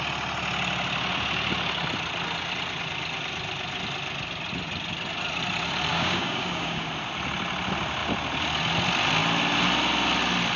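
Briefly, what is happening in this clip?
Sonalika DI 750 tractor's diesel engine running while it moves a loaded trolley.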